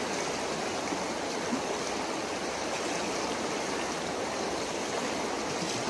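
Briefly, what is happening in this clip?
River water flowing steadily, a constant rushing hiss.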